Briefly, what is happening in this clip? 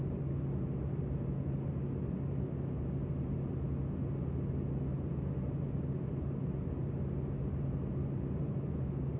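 Steady in-flight noise inside an Embraer ERJ145 in cruise: the whoosh of airflow and the drone of its Rolls-Royce AE 3007 turbofans, with a steady low hum throughout.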